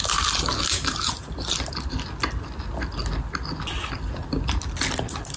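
A small child chewing crisp seasoned seaweed snack, crunching in quick runs of fine clicks, thickest in the first second and a half and again near the end.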